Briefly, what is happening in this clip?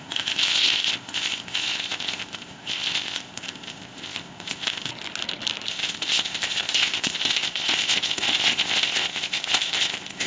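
Plastic courier mailer crinkling and rustling as it is cut open with scissors and the plastic-wrapped T-shirt pack is pulled out.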